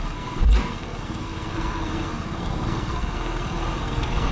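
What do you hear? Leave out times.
Royal Enfield motorcycle engine running at low speed.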